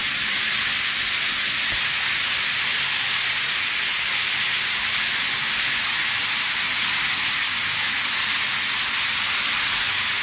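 Water pouring from a 20-by-40-inch ceiling rain shower head with 75 spray nozzles and splashing onto the tiled shower floor. It makes a steady, even hiss of falling water.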